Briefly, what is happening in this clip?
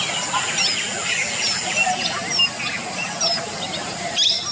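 A chorus of several small birds: short, high, falling chirps repeated again and again.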